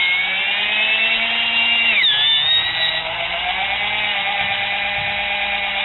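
Brushed universal motor from a kitchen mixer running on low-voltage rectified DC, with a steady high whine. About two seconds in its pitch drops sharply with a brief louder rattle, as the motor slows for a moment, then it climbs back up to speed and runs steadily.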